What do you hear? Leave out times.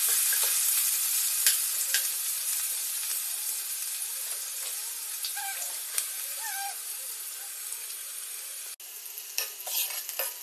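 Hot oil in a frying pan sizzling loudly as leaves and spices are dropped in.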